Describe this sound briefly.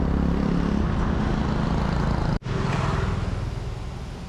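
A motor vehicle's engine running with a steady low rumble.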